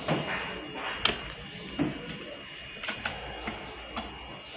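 Scattered light clicks and taps from fingers working on an opened Samsung Galaxy J7 Prime smartphone: pressing on its board and battery and handling its small parts.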